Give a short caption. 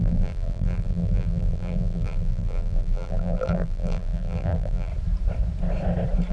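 Underwater sound of a manatee grazing on the bottom: irregular crunching clicks of feeding over a steady low rumble of water.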